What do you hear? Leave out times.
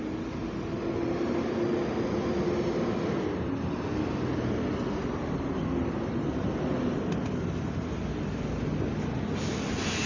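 Go-Ahead London SEN-class single-decker bus coming in and pulling up at the stop, its engine cooling fan running with a steady, Hoover-like drone over the traffic.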